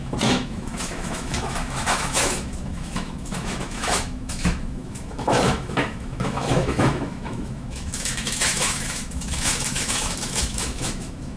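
Cardboard trading-card retail box being torn open and foil card packs handled: rustling and crinkling with scattered sharp crackles, and a longer run of crinkling about eight and a half seconds in.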